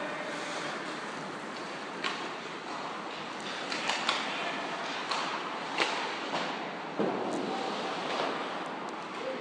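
Steady game-side background noise broken by about half a dozen sharp cracks and knocks, as of play on a court or rink, with a few brief distant calls.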